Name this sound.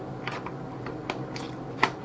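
hum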